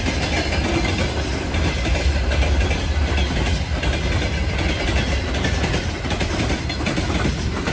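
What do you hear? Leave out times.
Freight wagons rolling past close by at speed: a steady heavy rumble with the clickety-clack of wheels over the rail joints.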